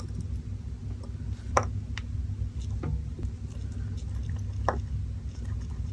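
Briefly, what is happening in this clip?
A handful of faint, sharp clicks of steel watchmaker's tweezers and a screwdriver being handled against a watch movement in its metal movement holder, over a low steady hum.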